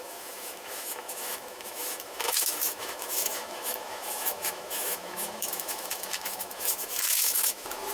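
A craft knife slicing through a paper pattern sheet, with paper rustling as the sheets are handled; two louder, short scraping cuts, one about two and a half seconds in and a longer one near the end.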